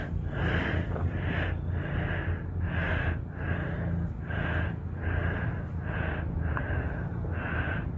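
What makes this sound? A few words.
breathing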